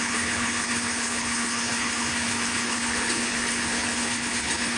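Electric stick blender whipping thick pastry cream in a steel pot. The motor runs at a steady high speed with an unchanging whine.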